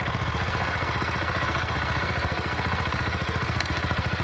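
Husqvarna Vitpilen 701's big single-cylinder engine running at a steady idle with an even, fast pulse, just after being started following the clutch repair.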